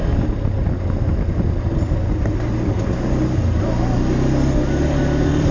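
ATV engine running steadily while the machine rides along a dirt trail, its note shifting a little in pitch about three and a half seconds in.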